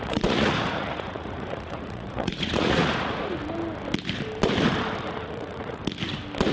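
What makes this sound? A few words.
firework cake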